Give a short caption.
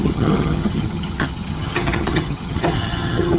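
Scattered light clicks and taps with faint rustling, the sound of small equipment being handled.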